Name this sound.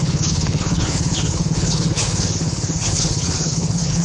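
engine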